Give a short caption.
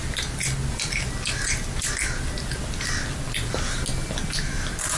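A young child chewing and biting into sweets: faint crunching and small mouth clicks scattered throughout.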